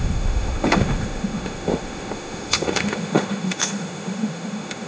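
A few faint sharp clicks and taps over a low wind rumble on the microphone, which dies away about two seconds in.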